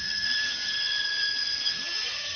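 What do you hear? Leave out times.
Handheld trim router running and cutting along the edge of a wooden slat.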